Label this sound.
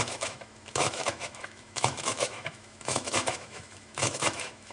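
knife chopping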